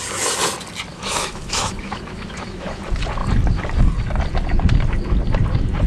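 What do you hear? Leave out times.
Close-up eating noises.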